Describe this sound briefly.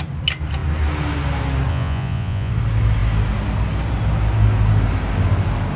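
Light metallic clicks and clinks of a supercharger's steel gear and aluminium housing being handled during reassembly.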